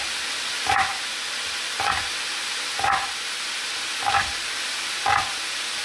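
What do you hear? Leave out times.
Chopped vegetables (onion, carrot, mushrooms, edamame) sizzling steadily in a frying pan.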